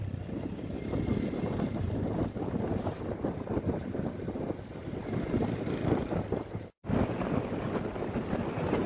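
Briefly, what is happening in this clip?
Motorcycle engine running as the bike is ridden along a road, its pitch rising and falling with the throttle.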